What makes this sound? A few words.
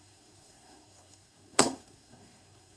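frying chicken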